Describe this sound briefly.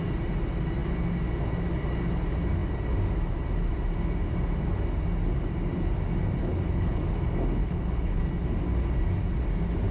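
Toronto subway train running through a tunnel, heard from inside the car: a steady, loud rumble of wheels on rail and traction motors, with a faint steady whine.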